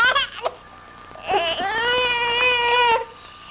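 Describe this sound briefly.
A baby vocalizing in a run of high-pitched, drawn-out cries and squeals, each rising and falling in pitch, with short pauses between.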